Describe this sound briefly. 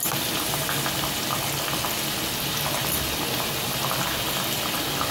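Crumb-coated paneer pakoda deep-frying in hot oil in a metal wok.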